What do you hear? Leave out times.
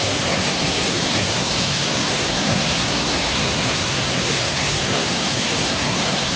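Waterfall and river water rushing steadily.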